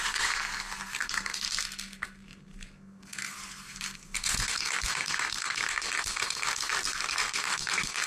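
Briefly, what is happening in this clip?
Aerosol can of chrome-effect spray paint being shaken, its mixing ball rattling rapidly inside the metal can. The rattling comes in three spells with short pauses between them.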